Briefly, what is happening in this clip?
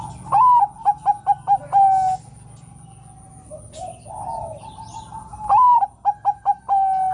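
Zebra dove (perkutut) cooing.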